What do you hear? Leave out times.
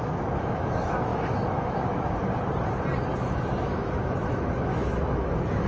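Beijing Subway Line 10 train running underground between stations, heard from inside the car: a steady rumble of wheels and traction equipment.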